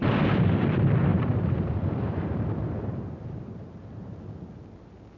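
Jet aircraft roar that starts suddenly and loud, then fades away steadily over about four seconds.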